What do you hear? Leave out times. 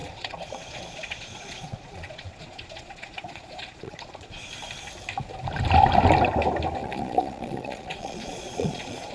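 Underwater sound of a scuba diver breathing on a regulator over a constant watery background.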